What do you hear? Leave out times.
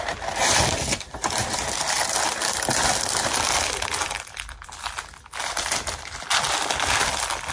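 Crinkling and rustling of a clear plastic garment bag being handled and opened, in irregular spells with short pauses.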